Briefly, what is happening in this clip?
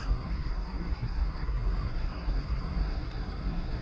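Outdoor ambience: insects droning steadily at a high pitch.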